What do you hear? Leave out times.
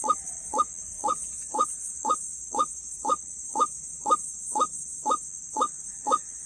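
White-breasted waterhen (dahuk) call played as a lure through a Bluetooth speaker.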